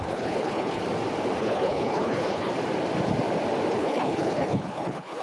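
Wind buffeting the microphone: a steady rushing noise that eases near the end. No call from the bird is heard.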